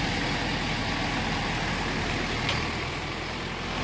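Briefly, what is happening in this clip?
Diesel engine of a loaded two-axle logging truck running slowly and steadily as the truck creeps down a steep dirt track and rolls past close by.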